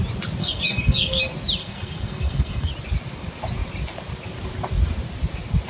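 Songbirds singing outdoors: a quick run of rising and falling chirps about half a second in, then a few scattered calls. Underneath is an uneven low rumble of wind on the microphone.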